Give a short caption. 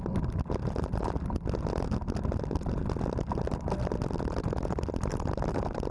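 Mountain bike ridden fast over a rough dirt and grass track: steady tyre and riding noise with many small clicks and rattles from the bike over the bumps.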